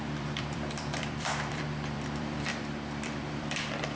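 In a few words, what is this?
packaging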